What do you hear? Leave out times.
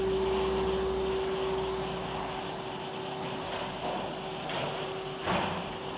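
A steady single-pitched hum under faint room noise, with scattered knocks and clicks.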